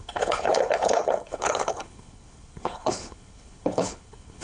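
Go stones being handled and set down on a board: irregular clattering and clicking in several short bursts.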